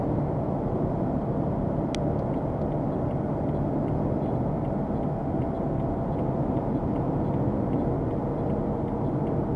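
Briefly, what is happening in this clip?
Steady road and engine noise inside a car cruising at highway speed, about 59 mph, with tyre rumble and a faint steady drone.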